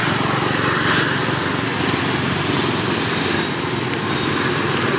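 Steady low background rumble with a faint hum in it, and a couple of faint clicks near the end.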